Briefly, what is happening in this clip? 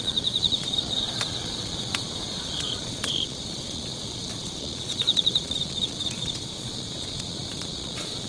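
Night insects chirping steadily in several high, shrill layers, with louder pulsing trills now and then and scattered small clicks.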